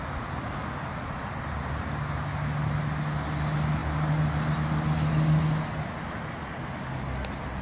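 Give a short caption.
Road traffic: a steady rush of passing cars.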